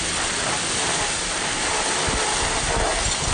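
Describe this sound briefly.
Radio-controlled rock crawlers driving through deep dry leaves: a steady rustling hiss of leaves and small motors.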